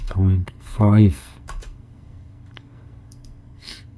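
A man's voice briefly, then a few sharp computer mouse clicks in the second half.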